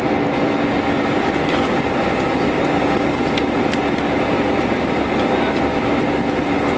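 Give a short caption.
Airbus A320-200 cabin noise in the climb after takeoff: the steady roar of the jet engines and rushing air heard from a seat over the wing.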